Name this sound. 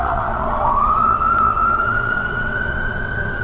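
siren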